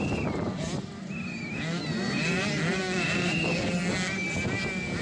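Small motocross bike engines revving hard, their pitch rising and falling again and again as the riders work the throttle over the jumps. More than one bike is heard at once.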